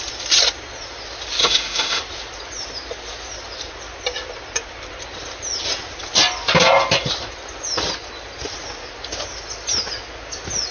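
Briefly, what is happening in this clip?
Small birds chirping in the woodland.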